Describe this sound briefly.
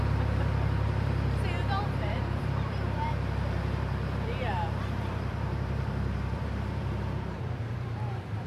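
Speedboat engine running steadily at low harbour speed, a constant low drone.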